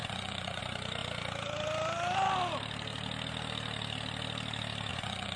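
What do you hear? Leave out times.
A tractor-style engine running steadily at an even, idle-like pace.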